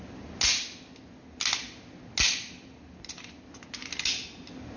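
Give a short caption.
Action of a freshly cleaned and reassembled Beretta 92 pistol being worked by hand.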